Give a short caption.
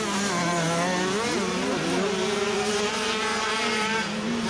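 Several small two-stroke moped-cross motorcycles revving hard as they race by, their engine notes overlapping and rising and falling in pitch with each throttle opening and gear change.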